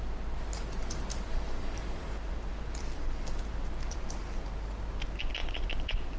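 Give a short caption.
Computer keyboard and mouse clicks: a few scattered clicks.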